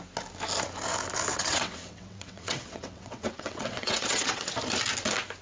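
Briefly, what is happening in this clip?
Scissors cutting and scraping at the packing tape of a cardboard parcel.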